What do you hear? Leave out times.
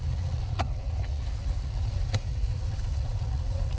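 Loud, steady low rumble of wind buffeting a camera microphone while riding a bicycle, broken by a few sharp clicks at irregular intervals.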